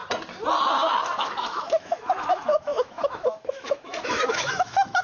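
A man laughing hard: a loud burst about a second in, then a long run of short rhythmic "ha" pulses, several a second.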